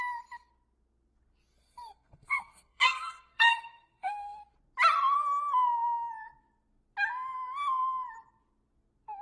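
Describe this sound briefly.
Dogs howling.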